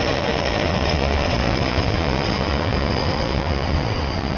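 Electric commuter train running past on the rails, with a steady rumble of wheels and a thin high whine that slowly falls in pitch and fades out near the end as the last car goes by.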